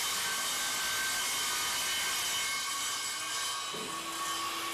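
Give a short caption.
Vertical panel saw's circular blade ripping a sheet of OSB lengthwise as the sheet is pushed through it: a loud, steady motor whine over rough cutting noise.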